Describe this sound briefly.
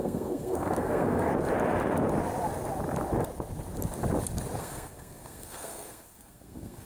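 Wind rushing over a helmet camera's microphone, mixed with skis hissing over snow on a downhill run. It swells and fades in three long waves.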